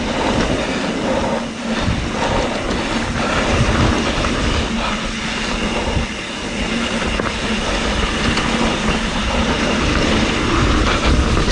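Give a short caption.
2021 Trek Slash 7 mountain bike ridden fast down a dirt flow trail: continuous tyre rumble over the dirt, with the bike rattling, swelling and easing as the ground changes.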